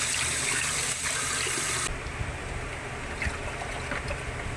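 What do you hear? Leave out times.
Tap water running into a plastic colander of mung beans while a hand swishes and rubs them in the water.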